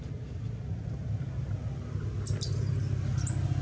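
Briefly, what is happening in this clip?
Steady low engine rumble.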